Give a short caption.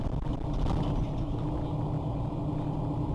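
Mercedes-Benz Citaro city bus's rear-mounted diesel engine idling at a stop.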